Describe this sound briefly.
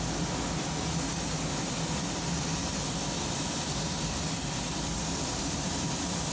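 Siphon-feed compressed-air paint spray gun hissing steadily as it sprays paint onto a car panel, over the even rush of a paint booth's ventilation.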